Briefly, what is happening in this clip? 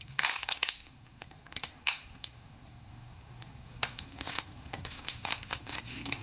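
Clear plastic bag crinkling in irregular crackles as the squishy toy inside is squeezed and turned over by hand.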